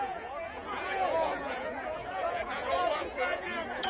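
A crowd of many people talking and calling out over one another, no single voice standing out.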